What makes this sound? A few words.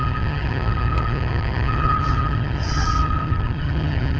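reverse alarm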